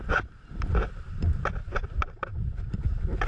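Footsteps knocking and thudding up the dock stairs onto the deck, a string of irregular sharp knocks, over a low rumble of wind on the microphone.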